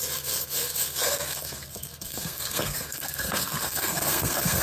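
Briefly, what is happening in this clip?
A rolled diamond painting canvas rubbing and rustling as it is worked between the hands to unroll it. The sound is an irregular run of scrapes and crinkles.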